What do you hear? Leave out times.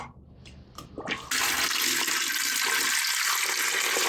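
Tap water pouring into the plastic water tank of a Xiaomi Mijia humidifier. After a few short knocks.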